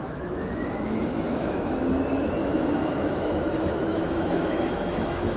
Sound effects > Vehicles
Tram sound
Tram arrival and departure sequences including door chimes and wheel squeal. Wet city acoustics with light rain and passing cars. Recorded at Sammonaukio (17:00-18:00) using iPhone 15 Pro onboard mics. No post-processing applied.
15, city, iPhone, light, mics, Pro, rain, Tram